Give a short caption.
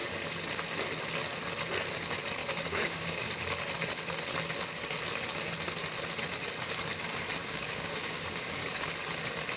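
Chicken masala frying in a pan, sizzling steadily.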